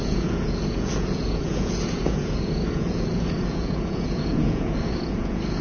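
A cricket chirping faintly, short high chirps about twice a second, over a low background hum.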